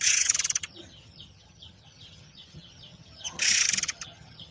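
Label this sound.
songbird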